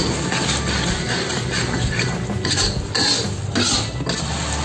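Metal spatula scraping and stirring thick red chili spice paste around a steel wok as the paste is sautéed, in a few separate strokes, the loudest in the second half.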